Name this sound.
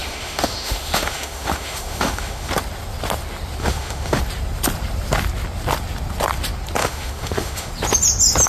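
footsteps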